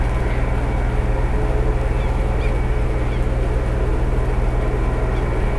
Soundscapes > Urban
AMBCnst Calm Sunday at the Verkö industrial area with light rain, Karlskrona, Sweden
Recorded 14:05 21/04/25 On this rainy Sunday there’s very few people around, rarely any cars. In the beginning a construction elevator descends. Afterwards there’s little activity in the background; Some seagulls, the outflow of a ventilation duct, and other quiet activity. The recording is made at a desolate bus station and thus the sound of rain falling on the plastic roof is heard. Zoom H5 recorder, track length cut otherwise unedited.
Daytime, Elevator, Light, Rainy, Duct, Industry, Ambience, Field-Recording, Rain, Ventilation, Sunday, Seagulls, Station, Sweden, Verk, Karlskrona, Dripping